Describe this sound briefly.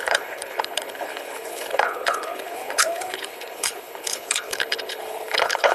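Small clicks, taps and rattles of a throttle cable and its metal end fitting being handled and seated in the carburetor throttle linkage.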